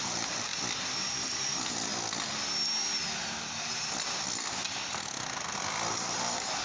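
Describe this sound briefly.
Handheld electric demolition hammer chipping plaster off a brick wall, its motor whining over the hammering.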